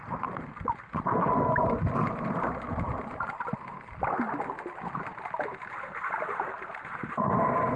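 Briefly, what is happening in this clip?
Water gurgling and rushing as heard underwater by a swimmer's action camera, muffled and uneven, coming in surges that rise and fall, with a faint hum at times.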